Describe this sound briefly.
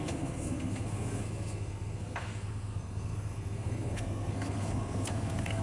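Service truck engine running the mast hoist.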